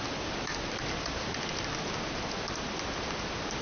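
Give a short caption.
Typing on a computer keyboard: irregular key clicks as spreadsheet formulas are entered, with a few louder taps among them.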